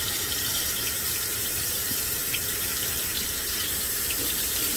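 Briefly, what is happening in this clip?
Kitchen sink faucet running as a green bell pepper is rinsed under it, the stream splashing off the pepper.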